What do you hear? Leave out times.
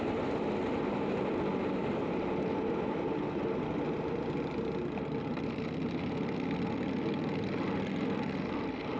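Steady rush of wind over the microphone of a handlebar-mounted camera on a bicycle descending at speed, with tyre noise from the road.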